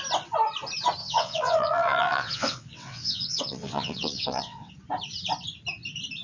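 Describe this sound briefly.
Chickens calling.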